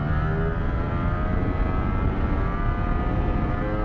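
Motorcycle engine accelerating hard in second gear, its pitch climbing steadily as the bike gathers speed, with wind noise underneath.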